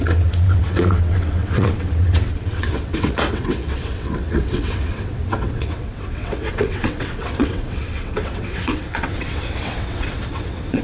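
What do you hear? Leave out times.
Small hard parts being handled and fitted together by hand: irregular sharp clicks and knocks of carbon-fibre plates, a battery pack and a gimbal motor being set in place, over a low steady hum.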